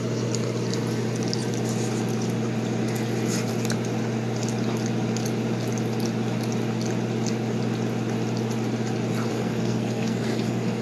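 Boxer puppy chewing and licking, making small faint wet clicks scattered throughout, over a steady low hum.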